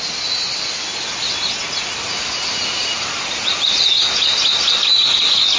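Birds chirping over a steady background hiss. In the second half a quick run of high chattering calls comes in, louder and busier than the scattered chirps before it.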